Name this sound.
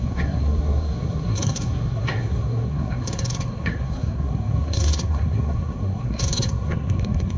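ratchet wrench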